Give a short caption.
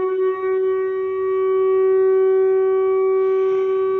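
Built-in siren of a Toshiba GA 400 400W public address amplifier wailing through the mosque loudspeakers.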